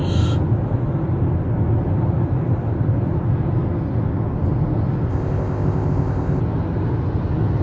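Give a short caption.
Steady road and engine noise of a car cruising on a highway, heard inside the cabin.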